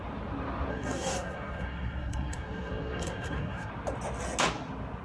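Small metallic clicks and handling as a snap ring is fitted with snap-ring pliers onto the worm drive shaft of a rod rotator, with one sharp, loud click a little under four and a half seconds in. A steady low shop hum runs underneath.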